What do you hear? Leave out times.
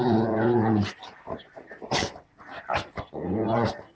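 English springer spaniel 'talking': three drawn-out, wavering grumbling growls.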